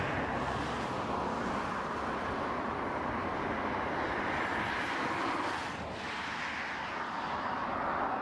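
Boeing OC-135B's four turbofan jet engines running as the aircraft rolls slowly along the runway: a steady rushing jet noise that dips briefly about two-thirds of the way through, then builds again.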